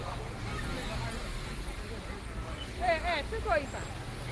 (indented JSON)
{
  "title": "West fangbang Road, Shanghai - walking in the Street",
  "date": "2013-12-03 13:43:00",
  "description": "Fair, The crowd gathered on the street, Voice chat, Traffic Sound, Binaural recording, Zoom H6+ Soundman OKM II",
  "latitude": "31.22",
  "longitude": "121.48",
  "altitude": "10",
  "timezone": "Asia/Shanghai"
}